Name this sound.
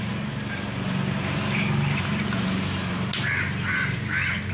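brake shoes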